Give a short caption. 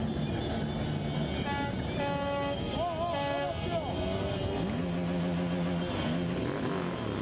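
Many motorcycle engines running in a slow procession amid a shouting crowd, with long held horn blasts and tooting over the din.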